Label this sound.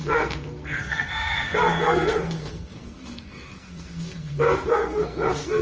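rooster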